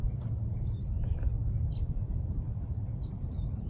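Outdoor background: a steady low rumble with a few faint, short bird chirps scattered through it.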